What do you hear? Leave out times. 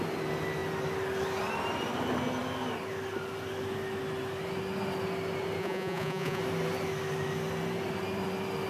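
Numatic Henry HVR200A 1200 W cylinder vacuum cleaner running on high with an AiroBrush turbo brush head working over carpet. It makes a steady motor whine, with a higher whine that rises and falls as the head is pushed back and forth.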